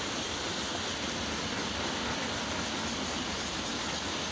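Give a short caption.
Loaded freight train of railway tank cars rolling past: a steady, even rumble and rattle of steel wheels on the rails.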